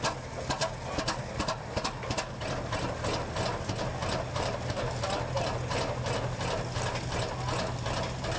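Rumely OilPull tractor engine just started and idling slowly, its exhaust beats coming steady and evenly spaced over a low hum.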